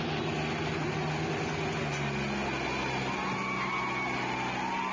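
Tractor diesel engine running loud and steady, its pitch stepping up slightly about two seconds in. A wavering higher tone sounds over it in the second half.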